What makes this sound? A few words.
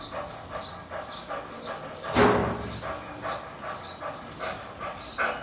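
dog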